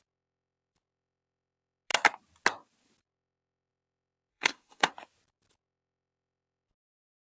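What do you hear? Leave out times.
Hard plastic Duplo building pieces being set and pressed into place on a baseplate and block towers: four short clusters of sharp clicks and knocks, with silence between them.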